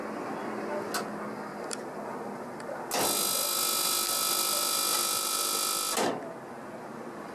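Dainichi kerosene fan heater re-igniting: after two light clicks, its spark igniter buzzes loudly for about three seconds, starting and stopping abruptly with a click.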